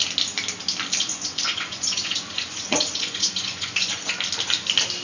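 Cumin and mustard seeds sizzling and crackling in hot oil in an aluminium kadhai: a dense, irregular patter of small pops, with one sharper knock about three seconds in. This is the tempering stage, the seeds frying in the oil before the onion goes in.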